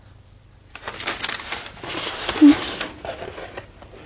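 Paper rustling and crinkling as a hat is unwrapped and lifted out of a cardboard box, starting after about a second of silence. A short low vocal murmur comes about halfway through, and there is a sharp click near the end.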